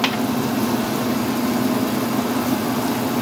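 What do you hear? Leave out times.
Steady hum and hiss, broken by a handful of sharp clinks as spice jars are handled over a stainless steel soup pot.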